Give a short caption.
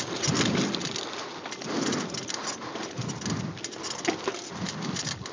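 Mountain bike riding fast down a dirt singletrack: the tyres hiss over dirt and fallen leaves, with irregular low thumps from bumps and wind buffeting the microphone.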